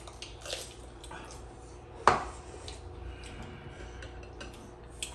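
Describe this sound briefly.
Spoons clinking and scraping against plates and bowls during a meal: scattered light clicks.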